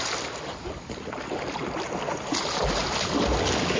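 Lake water churning and fizzing where a person has just jumped in, dying away over the first second, then a few splashes from about three seconds in as the swimmer surfaces.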